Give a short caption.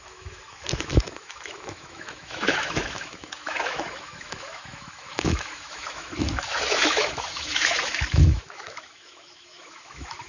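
River water splashing and sloshing as a person wades and handles a bamboo fish trap in a shallow stream. The splashes come in irregular bursts with a few sharp knocks.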